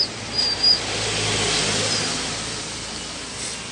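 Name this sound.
road traffic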